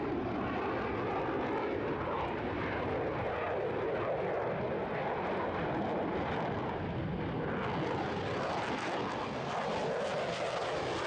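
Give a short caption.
F-16 fighter jet's General Electric F110 turbofan running at high power through a display manoeuvre.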